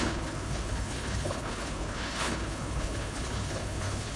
Eichenstraße, Elsdorf, Deutschland - Melkanlage
Klänge der Melkanlage während der Melkzeit. Zu hören sind die Geräusche der durch die Anlage rotierenden Kühe, das Pumpen der Anlage, die Metallgerüste, etc.
Landkreis Rotenburg, Niedersachsen, Deutschland, 20 July 2019